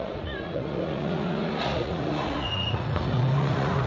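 Hillclimb race car engine running at high revs under acceleration, getting louder about three seconds in.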